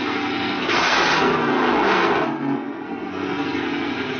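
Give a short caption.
Chrysler 300S's 5.7-litre Hemi V8 with its catalytic converters gutted, heard at the exhaust tips on a cold start.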